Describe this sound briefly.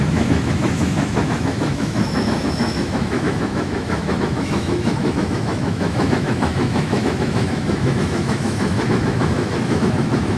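Steam-hauled passenger train running, heard from inside a carriage as it comes out of a tunnel and passes through a station: a steady rumble and rail noise.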